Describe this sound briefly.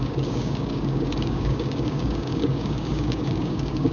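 Car driving through heavy rain, heard from inside: steady low road and engine rumble from the tyres on the wet road, with rain pattering on the car's body and windshield.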